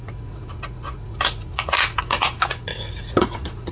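Plastic blister packaging being handled and pulled open: a run of sharp plastic clicks and crackles starting about one and a half seconds in, with a short crinkle near three seconds.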